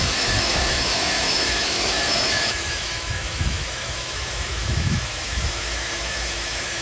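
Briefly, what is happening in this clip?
Electric drill with a paddle mixer churning a bucket of paste tile adhesive that has partly hardened into lumps, running with a steady whine.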